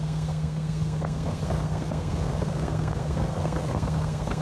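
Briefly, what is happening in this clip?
A fishing boat's engine running with a steady low drone as the boat travels over open sea, with wind buffeting the microphone and rushing water.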